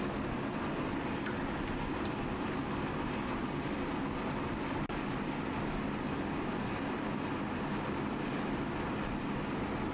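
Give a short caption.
A large drum fan running steadily: a constant rushing noise with a low hum.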